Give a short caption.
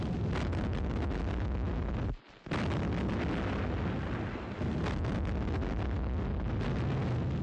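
Battle noise on an old film soundtrack: a dense, continuous din of shell explosions and artillery fire.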